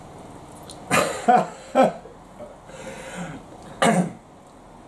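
Two people laughing in a few short, breathy bursts, the last about four seconds in.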